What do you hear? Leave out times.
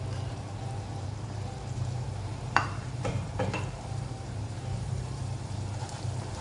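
Butter beans sizzling and bubbling in hot oil in a pot.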